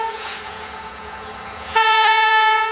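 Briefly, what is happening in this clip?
Nathan K5LA five-chime air horn on an EMD F69PHAC diesel locomotive sounding as the train approaches.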